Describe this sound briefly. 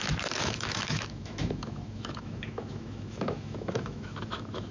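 A knife blade prying and scraping at the chip on a plastic Fuji Xerox laser-printer toner cartridge, with irregular clicks and knocks as the cartridge is handled.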